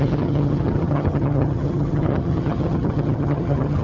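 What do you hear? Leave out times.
115 hp Yamaha V Max SHO outboard motor throttling up.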